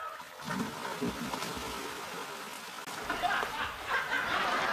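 Water splashing as a person plunges into and wades through a shallow, rocky river, over the steady rush of the stream.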